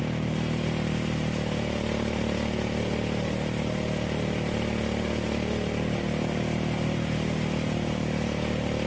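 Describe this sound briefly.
Small engine of a rice harvesting machine running steadily at a constant speed.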